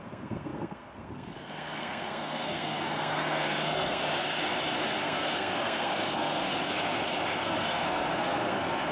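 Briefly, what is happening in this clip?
Southwest Boeing 737-800's twin CFM56 turbofans at takeoff thrust during the takeoff roll: a loud jet roar with a high fan whine on top.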